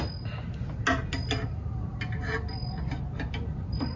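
Metal hand tools, pliers and a screwdriver, clicking and clinking against engine parts: a sharp click just after the start, another about a second in, and lighter taps between, over a low steady hum.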